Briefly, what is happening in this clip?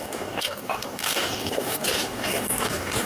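Close-miked eating sounds: wet chewing and lip smacking of smoked pork and rice, with frequent sharp clicks from the mouth and fingers.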